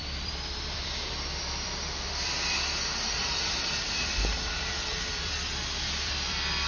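Dump truck tipping a load of road base gravel: a steady rushing, scraping hiss of gravel sliding out of the raised bed, which builds about two and a half seconds in, over a low engine rumble and a faint high whine that rises and later falls.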